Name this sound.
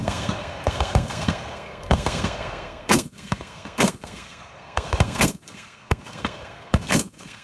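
rifle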